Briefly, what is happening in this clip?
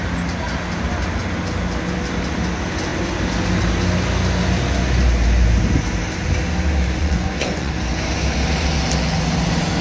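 Freight train of open-top coal wagons rolling past close by: a steady low rumble of wheels and running gear on the rails, swelling and easing a little as the wagons go by.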